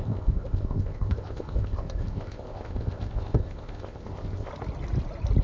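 Fresh hose water flushing through a Yamaha outboard with the engine off, trickling and splashing out from under the cowling into the water below.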